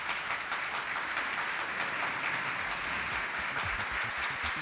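Large audience applauding, a dense, steady crackle of many hands clapping. Low thuds come in during the last couple of seconds.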